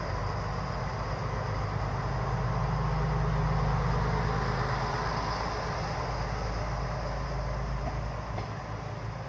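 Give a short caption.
KiHa 100 series diesel railcar pulling away from the platform: a steady low engine drone over broad rolling noise.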